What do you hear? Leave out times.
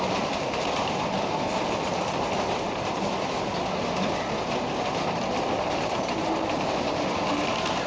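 A Skid fairground ride over 70 years old, running at speed: a steady, loud rumble with a dense rattle as its cars roll round the track.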